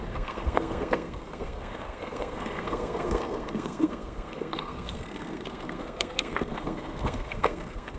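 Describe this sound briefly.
Mountain bike rolling fast down a dirt forest singletrack: a steady rumble of knobbly tyres on dirt.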